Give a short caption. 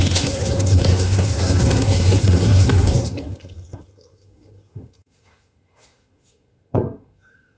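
Kitchen tap running onto hands and a cherry tomato in a stainless steel sink as the tomato is rinsed.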